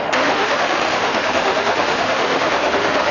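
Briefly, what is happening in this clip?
Celebratory rifle fire into the air.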